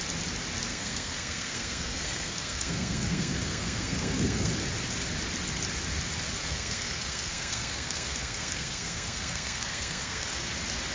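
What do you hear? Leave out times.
Thunderstorm: steady rain falling throughout.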